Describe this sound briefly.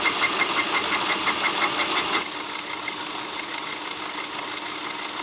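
Milling machine fly cutting cast iron with a single-insert fly cutter: the insert's interrupted cut gives a rapid, even ticking over the mill's running hum.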